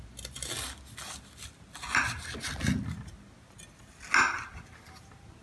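Kitchen knife cutting down through the crisp baked kunafa crust, a dry crunching rasp in short strokes. Two sharp clicks come as the blade meets the serving plate, the second one the loudest.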